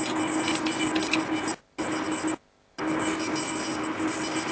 Sound effects > Other
DV audio artifacts
Artifact/error sounds of a damaged part of a DV video cassette. Played back using the Sony HDV FX-1. Audio capture done via Blackmagic Design Decklink Studio 4K
artifact, DV, glitch, noise, tape